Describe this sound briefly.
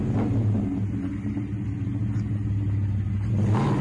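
2019 Ford F-150's 5.0 V8 idling with a deep rumble through a cat-back dual exhaust with a Flowmaster 40 muffler, the factory catalytic converters still in place.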